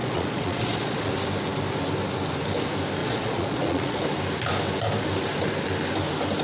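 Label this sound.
stirring spoon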